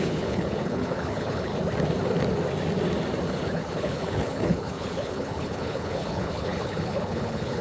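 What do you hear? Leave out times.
Car engine and road noise heard from inside the cabin while driving.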